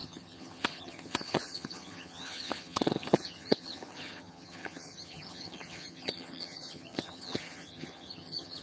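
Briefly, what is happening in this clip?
Birds chirping again and again over open-air ambience, with a thin steady high tone underneath.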